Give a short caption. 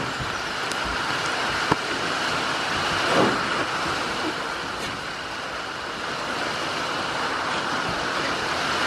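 Heavy rain falling steadily on a shed's corrugated roof, an even hiss.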